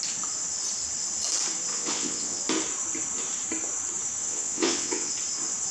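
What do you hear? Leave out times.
Fried chicken wing being torn apart by hand and eaten.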